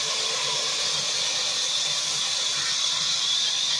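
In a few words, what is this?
band saw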